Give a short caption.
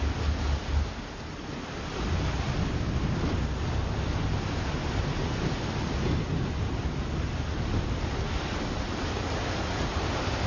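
Steady wind buffeting the microphone over the rush of open sea and wake from a moving boat, with a low rumble.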